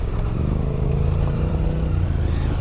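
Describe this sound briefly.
KTM adventure motorcycle engine running steadily at low speed on a gravel track, with wind and gravel noise over it.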